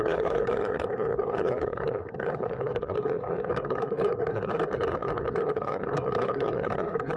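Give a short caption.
Manual wheelchair with a Freewheel front wheel rolling on asphalt, with wind on the microphone. A few sharp knocks come first.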